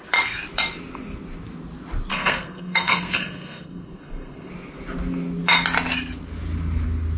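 Metal spoon clinking against a ceramic bowl while spooning out melted garlic butter: a handful of short, sharp clinks spaced irregularly, with a couple in quick succession about five and a half seconds in.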